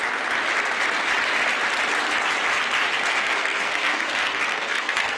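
Audience applauding: a steady, loud round of many people clapping.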